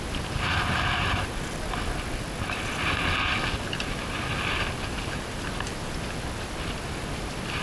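Spinning reel being cranked in three or four short spells of about a second each, a faint whirring as line is wound in.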